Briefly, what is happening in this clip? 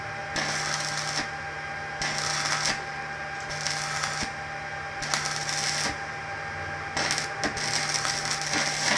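Stick (arc) welding on thin steel tube.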